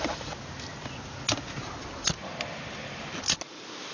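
Three sharp clicks about a second apart, made while wiring a connector. The last and strongest is a pocket lighter being struck to shrink heat-shrink tubing over a wire splice.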